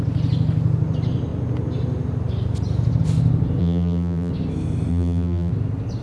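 Outdoor ambience: a steady low rumble with short, scattered bird chirps.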